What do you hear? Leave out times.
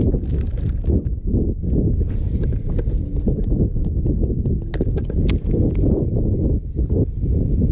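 Heavy wind rumbling on the microphone, with scattered sharp clicks over it as a hooked fish is cranked in on a baitcasting reel.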